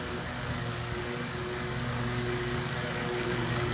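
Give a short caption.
Toro Grandstand stand-on mower's engine running under load as it mows wet grass on a hillside.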